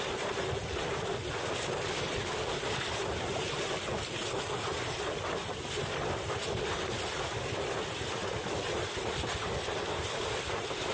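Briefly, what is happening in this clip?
Steady wind buffeting a helmet-mounted camera's microphone, mixed with water rushing and slapping under a windsurf board moving over choppy water.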